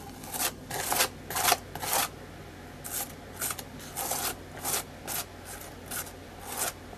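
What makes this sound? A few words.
palette knife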